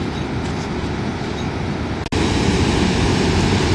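Steady rushing of the Big Sioux River's waterfall. It breaks off for an instant a little over two seconds in and comes back louder.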